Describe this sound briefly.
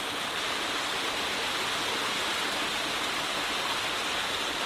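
Stream cascading down a rocky waterfall.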